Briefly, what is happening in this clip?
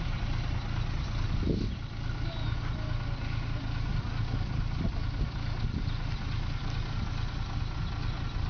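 A large engine running steadily, with voices in the background.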